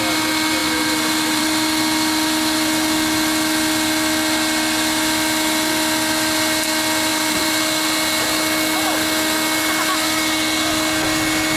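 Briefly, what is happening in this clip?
Electric air blower running steadily with an even hum and rush of air, inflating a clear plastic water-walking ball.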